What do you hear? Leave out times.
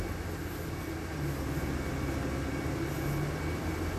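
Interior sound of a LiAZ-6213.65 articulated city bus under way: a steady low engine and road rumble.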